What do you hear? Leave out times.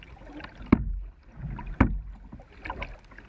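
Kayak paddling in calm water: the paddle blades dip and splash, and water drips in irregular bursts.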